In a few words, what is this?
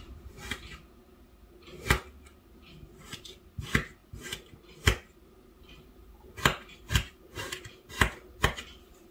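clicks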